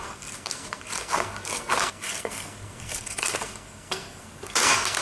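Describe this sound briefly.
MRE food packs being unpacked by hand: packaging rustling, crinkling and tearing in irregular bursts, with sharp clicks and knocks in between.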